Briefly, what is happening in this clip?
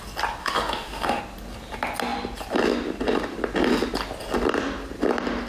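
Close-up crunching as chunks of sugar-coated purple crystal candy are bitten and chewed.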